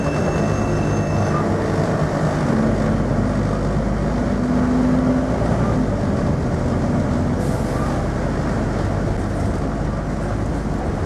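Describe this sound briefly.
Scania N230UD double-decker bus's five-cylinder diesel engine pulling hard at speed, heard from inside the passenger saloon over steady road noise.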